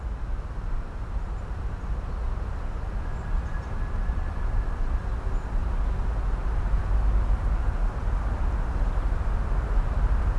Utena, Lithuania, testing the sirens
testing the public warning and information system
19 October, ~12:00